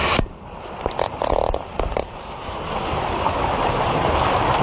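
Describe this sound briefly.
Water gushing hard from an inflow pipe into a hatchery pool, a steady loud splashing rush.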